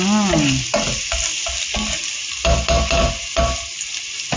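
Diced white onion and garlic sizzling in hot oil in a nonstick pot as it is stirred with a silicone spoon, the spoon scraping and knocking against the pot several times, most in a cluster past the middle. A short wavering tone sounds in the first second.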